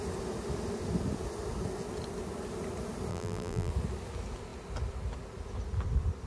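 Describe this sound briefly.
A honeybee swarm humming steadily as it clusters on and crawls into a wooden hive box, with occasional low rumbles.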